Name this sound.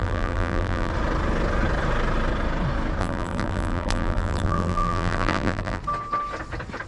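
truck engine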